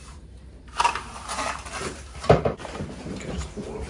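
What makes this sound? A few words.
trowel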